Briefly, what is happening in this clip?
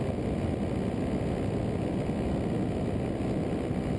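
Paramotor's engine and propeller running steadily in flight, a loud constant drone.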